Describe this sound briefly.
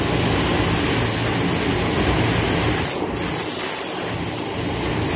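DeVilbiss Tekna ProLite spray gun hissing as it sprays single-stage yellow paint onto a car bumper, over a steady low hum. The hiss thins out briefly several times as the spray stops and starts between passes.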